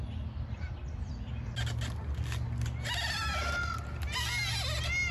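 A low steady rumble, with a series of short high animal calls that rise and fall starting about three seconds in, coming quickly one after another near the end.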